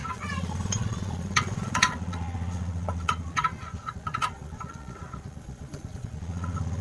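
A small engine running steadily, with a low, even hum that swells again near the end. Sharp metallic clicks and taps fall on top of it at irregular moments.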